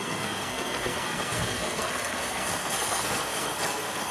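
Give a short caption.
Standard gauge toy steam train running on tinplate track: electric motor and gear whine with wheels clattering over the rails. It swells and fades as the train comes round the loop.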